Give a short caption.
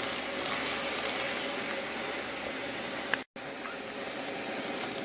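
N gauge model diesel railcars (KiHa 56 and KiHa 22) running on the layout track.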